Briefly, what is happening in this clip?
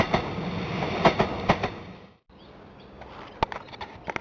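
X'Trapolis electric suburban train passing close by. Its motors give a whine that rises in pitch as it gathers speed.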